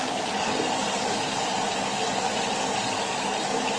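Water running steadily from a bathroom sink tap, with a short knock just at the start.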